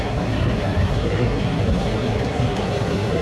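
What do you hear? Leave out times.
TTC Line 2 subway train heard from inside the car while running in the tunnel: a steady rumble of wheels on rail with a faint motor whine that comes and goes.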